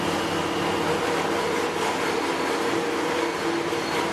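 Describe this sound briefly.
Machine running steadily: a constant mechanical drone with a few held tones, including a faint high tone that comes and goes.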